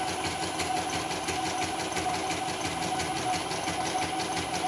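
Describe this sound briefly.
CNY portable embroidery machine, housing off, stitching a design: a steady motor hum with the fast, even ticking of the needle strokes. It is running with its bobbin case and motor fan newly replaced.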